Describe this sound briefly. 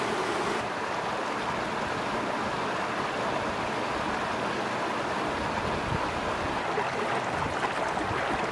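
Creek water cascading over rocks in small waterfalls: a steady rushing and splashing whose tone shifts slightly several times.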